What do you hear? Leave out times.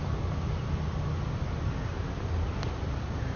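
Open-air ambience with a steady low rumble and a bird calling.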